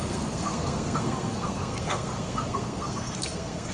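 An animal calling in short, faint chirps, about three a second, over steady outdoor background noise, with a few sharp clicks.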